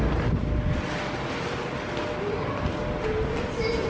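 Loaded shopping trolley rolling fast over a hard tiled floor, its wheels and wire basket rattling with a continuous low rumble that is strongest in the first second.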